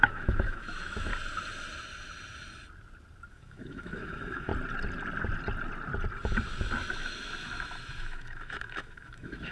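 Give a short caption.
Scuba diver breathing underwater on an open-circuit regulator: hissing inhalations alternating with rumbling exhaled bubbles, in a slow breathing rhythm.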